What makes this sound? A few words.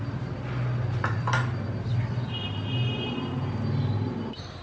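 engine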